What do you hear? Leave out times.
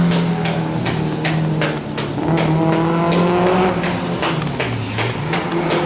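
A rally car's engine revving hard, its pitch repeatedly climbing under acceleration and dropping with each gear change and lift off the throttle.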